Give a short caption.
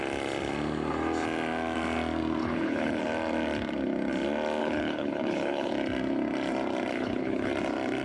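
ZDZ 180 twin-cylinder two-stroke gasoline engine of a giant-scale RC aerobatic plane running in flight, its pitch wavering as the throttle and the plane's distance change.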